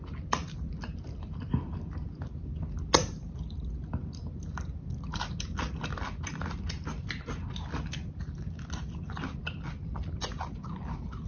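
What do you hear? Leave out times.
Close-up chewing of soft boiled beef and leafy greens from bulalo soup, with many short wet mouth clicks and lip smacks, eaten by hand.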